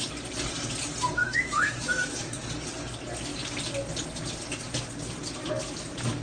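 Water running from a kitchen tap as a whisk is rinsed under it, with scattered light clinks and splashes. A few short high chirps about one and a half seconds in.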